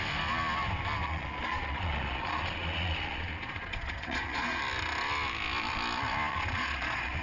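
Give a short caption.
Honda CR125 dirt bike's two-stroke single-cylinder engine being ridden hard, its pitch climbing and dropping over and over with throttle and gear changes, with a few sharp knocks along the way.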